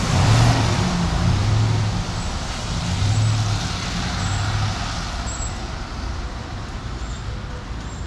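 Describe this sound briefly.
Street traffic.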